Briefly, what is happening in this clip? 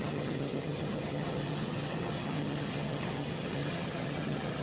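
Container freight train passing close by, its wagon wheels clattering over the rail joints with some squeal.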